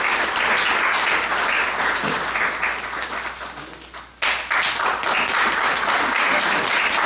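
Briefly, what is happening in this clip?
Audience applauding in two rounds.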